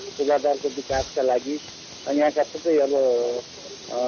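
A person speaking over a steady background hiss, with one brief knock about a second in.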